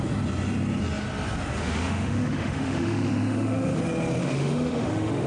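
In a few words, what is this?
car engine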